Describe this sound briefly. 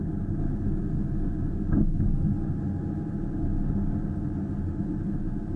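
Car engine and road noise heard inside the cabin as the car drives uphill: a steady low rumble with a faint engine note that drifts slowly up and down.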